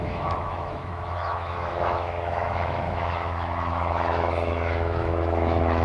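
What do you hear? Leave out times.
Airbus A320 jet engines at taxi power: a steady low hum with a whine of several steady tones, growing louder as the airliner rolls closer.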